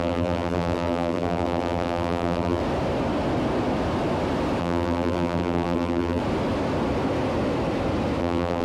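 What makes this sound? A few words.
rocket engine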